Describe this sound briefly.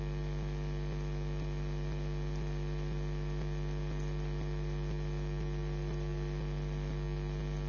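Loud, steady electrical hum with hiss, made of several constant tones, typical of mains interference on a webcam's audio feed, with a few faint ticks. No bird calls are heard.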